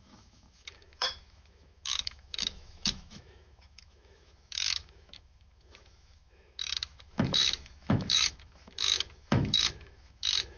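Socket ratchet wrench clicking in short strokes as it runs down the nut on an alternator terminal. A few scattered strokes in the first half, then a quicker run of about seven louder strokes in the last four seconds.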